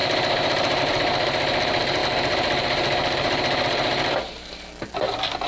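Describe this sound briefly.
Domestic sewing machine stitching a seam through cloth at a steady, fast pace.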